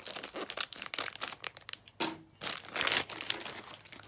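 Clear plastic packaging bag crinkling as it is cut with scissors and pulled open, a string of crackly rustles with the loudest bursts a little past the middle.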